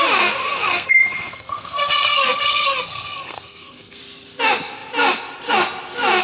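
Cry-like vocal sounds in an experimental soundtrack: wavering wailing calls, a sharp click with a brief high tone about a second in, then a steady low hum and a run of five short calls about half a second apart near the end.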